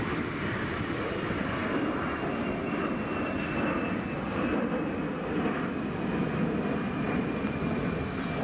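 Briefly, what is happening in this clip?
Jet engines of a Vueling Airbus A320 at climb power just after takeoff: a steady roar with a faint high whine that slowly falls in pitch.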